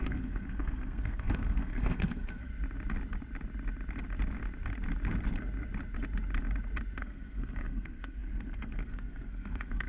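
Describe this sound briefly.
Car driving on wet streets, heard from inside the cabin: a steady low road and engine rumble with frequent rattling clicks.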